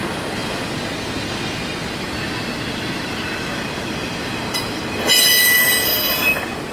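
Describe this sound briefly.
Norfolk Southern intermodal freight train rolling past steadily, wheels on rail.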